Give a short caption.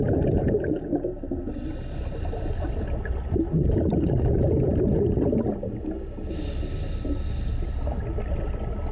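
A scuba diver breathing through a regulator, heard underwater.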